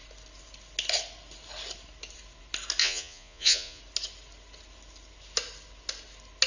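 A steel spoon scrapes thick, coarsely ground batter out of a steel mixer-grinder jar into a steel pot. Irregular scrapes and wet plops are broken by a few sharp clinks of spoon on steel.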